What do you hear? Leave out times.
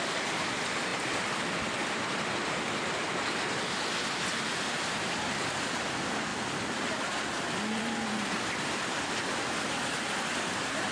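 Flash flood of mud, water and debris rushing past close by: a loud, steady roar of churning floodwater.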